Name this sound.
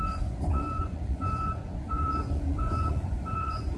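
excavator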